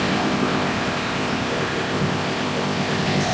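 Steady low background rumble, with no sharp events.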